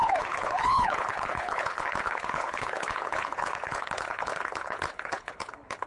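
Crowd clapping and cheering, with a couple of whoops in the first second; the clapping thins out and fades away near the end.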